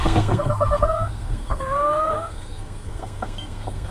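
Young olive egger and Easter egger chickens calling: drawn-out calls that rise in pitch. One ends about a second in, and a second starts a little under two seconds in.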